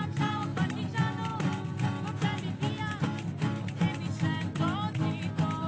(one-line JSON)
{"title": "Boulevard Jules Michelet, Toulouse, France - Antoinette Cremona play live Bella Ciao", "date": "2021-04-24 10:14:00", "description": "Bella Ciao\nAntoinette Cremona live at ST Aubin Market", "latitude": "43.60", "longitude": "1.46", "altitude": "154", "timezone": "Europe/Paris"}